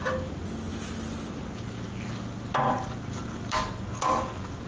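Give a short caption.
Sharp metallic clinks as a chrome grille is fitted and pressed onto the pressed-steel cab of a restored Tonka pickup.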